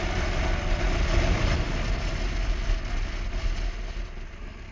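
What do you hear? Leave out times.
Motorcycle riding on the road: engine running with wind rush on the bike-mounted camera's microphone.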